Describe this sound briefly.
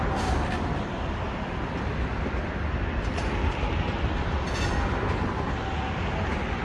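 Metra Electric bilevel electric multiple-unit commuter train running along the tracks: a steady rumble of wheels and cars with a faint whine that dips slightly in pitch, and a few brief clicks.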